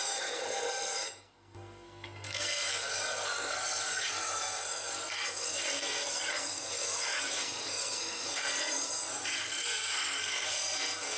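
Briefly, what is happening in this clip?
Parkside PDOS 200 C2 bench grinder, with its 200 W induction motor, grinding a rusty piece of metal: a continuous grinding noise over the motor's steady low hum.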